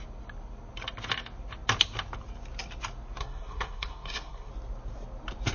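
Irregular small clicks and taps of plastic and metal laptop parts being handled as the cooling fan is taken out of the laptop base. A quick cluster of louder knocks comes near the end.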